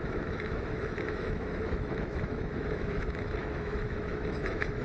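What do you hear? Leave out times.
Brompton folding bike ridden at racing speed, heard from a camera mounted on the bike: a steady rush of wind and tyre noise with a constant hum and scattered short rattles.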